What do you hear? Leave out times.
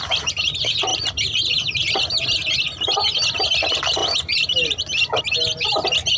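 A brood of chicks peeping continuously, with many short high chirps overlapping. Through it runs a rapid patter of light clicks, their beaks pecking feed in a plastic tray.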